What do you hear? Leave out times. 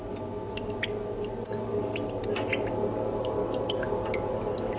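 A steady low hum with scattered short, high chirps and faint clicks.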